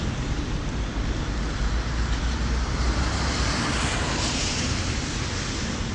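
Rain falling on a clear plastic umbrella overhead, mixed with the steady hiss and low rumble of traffic on a wet city road. The hiss swells about halfway through as a vehicle passes.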